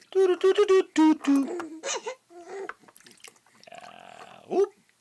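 A baby laughing and cooing: a quick run of bright, short laughs in the first second or so, then a few shorter coos and a rising coo a little before the end.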